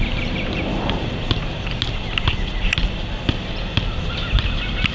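Soccer ball being juggled on the foot: a short thud each time the boot strikes the ball, at an even pace of about two kicks a second.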